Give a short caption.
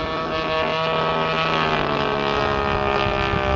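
DLE-20 single-cylinder two-stroke gasoline engine of an RC P-51 Mustang model in flight, swinging a 16x8 propeller with a steady buzzing drone.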